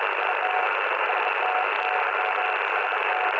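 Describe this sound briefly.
Morse code (CW) from an amateur radio contact on the 40-metre band, heard through a Yaesu FT-80C transceiver's speaker. It is a single pitched tone keyed in dots and dashes over a steady band of receiver hiss.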